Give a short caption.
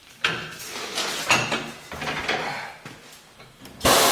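A heavy skid steer tire knocks and scrapes against a tire changer as it is shoved into place.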